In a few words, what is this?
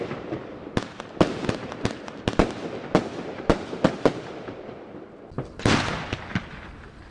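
fireworks cake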